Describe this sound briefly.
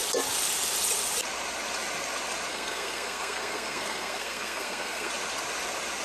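Sliced onions sizzling in oil in a metal pot, stirred with a metal ladle that scrapes and clinks against the pot.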